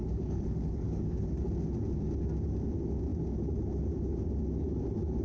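Bombardier Q400's Pratt & Whitney PW150A turboprop engines and propellers running as the airliner rolls on the runway after landing, heard from inside the cabin as a loud, steady low hum.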